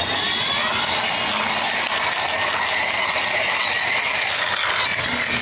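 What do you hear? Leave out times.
Hard plastic wheels of a toy truck rolling and grinding over rough concrete as it is pushed along by hand, a steady scraping rumble.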